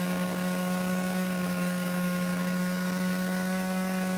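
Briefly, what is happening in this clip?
A 33 cc Echo 3300 two-stroke chainsaw engine running on test.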